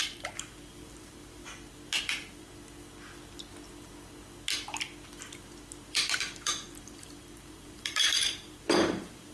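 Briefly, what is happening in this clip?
Metal spoon clinking against a glass bowl as a liquid mixture is scooped out and spooned over sheets of yufka pastry.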